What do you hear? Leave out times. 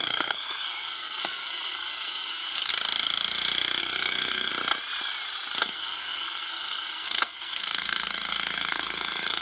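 Corded Makita 27 lb electric jackhammer with a spade bit hammering into soft soil full of small rocks.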